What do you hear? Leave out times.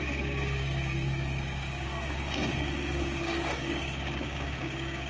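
Kobelco mini excavator's diesel engine running steadily.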